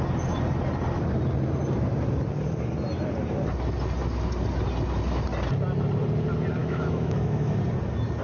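Armoured tracked bulldozers driving, their heavy engines running as a steady low rumble that changes character about halfway through and again near three-quarters of the way.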